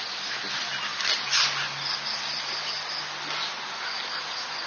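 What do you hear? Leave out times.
Insects chirring steadily at a high pitch.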